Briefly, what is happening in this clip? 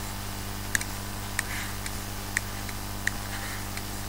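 A few faint, sharp clicks at irregular moments, about five in all, over a steady low hum.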